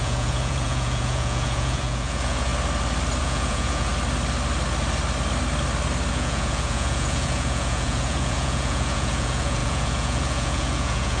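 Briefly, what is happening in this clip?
Belarus 510 tractor's four-cylinder diesel running steadily under load, driving a PTO-powered wheat straw chopper and blower.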